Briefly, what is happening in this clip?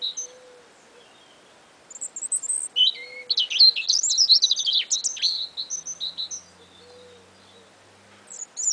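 Two small songbirds singing.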